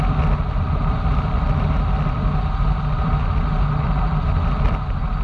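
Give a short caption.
Wind rushing over an action camera's microphone as a road bicycle rolls downhill at speed: a loud, steady roar, strongest in the deep lows.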